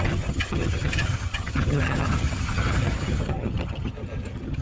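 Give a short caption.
Mountain bike descending a rough dirt and rock trail: tyres rolling over dirt and rock, with the bike rattling and knocking over bumps.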